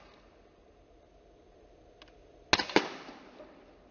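CO2 air pistol, an Umarex Beretta PX4 Storm, firing: two sharp cracks about a quarter second apart, roughly two-thirds of the way in, then a tail that fades away over about a second.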